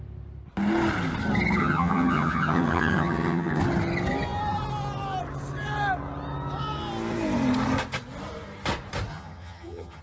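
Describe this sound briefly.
Car engines revving and tyres squealing and skidding, mixed with voices.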